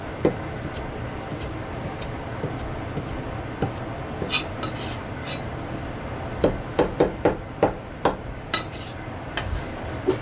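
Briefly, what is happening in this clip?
Chinese cleaver chopping a soft pickled chili on a thick plastic cutting board: scattered single knocks of the blade on the board.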